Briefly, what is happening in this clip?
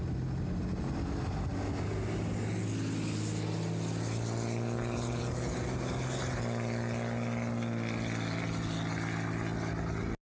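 A steady low engine drone with a few held tones that shift slightly in pitch, mixed with wind noise on the microphone.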